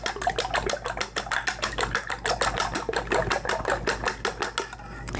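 A fork beating raw eggs in a small bowl, its tines ticking quickly and evenly against the side of the bowl. It stops shortly before the end.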